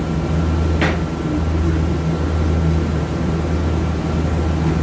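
A steady low hum, with one sharp click of metal transmission parts knocking together about a second in.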